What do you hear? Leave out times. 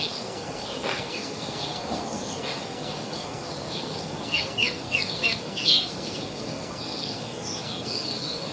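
House finches chirping at the nest while the parents feed the nestlings.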